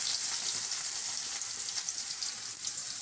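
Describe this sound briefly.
Freshly chopped onion sizzling in hot oil with mustard and fennel seeds in a kadai.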